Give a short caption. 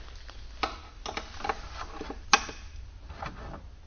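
Hand ratchet wrench clicking in irregular short runs as a fastener is tightened.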